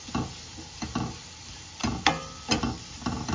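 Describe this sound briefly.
Wooden spatula scraping and knocking against a stainless steel pot, stirring sliced onions, cashews and raisins that are frying with a steady sizzle.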